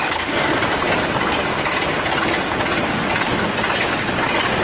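Ford Model T four-cylinder engine idling through open headers with the muffler removed. The idle is odd enough to draw comment; the driver blames a worn distributor shaft, while a passenger jokes it must have a radical cam.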